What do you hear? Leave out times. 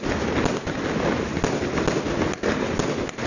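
Fireworks and firecrackers going off all around without a break: a dense, continuous crackle of many bangs, some overlapping.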